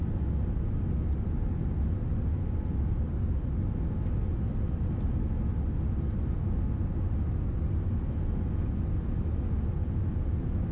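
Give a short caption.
Cabin noise inside a Boeing 787-9 airliner: a steady low rumble, with a few faint steady tones above it.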